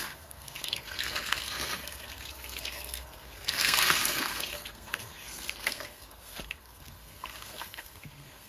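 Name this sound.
cleanser paste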